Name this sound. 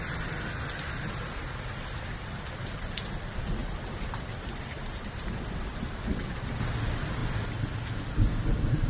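rain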